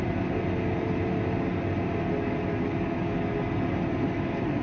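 Case IH Quadtrac 620 tractor's diesel engine and running gear droning steadily under load while pulling a seed drill, heard from inside the cab.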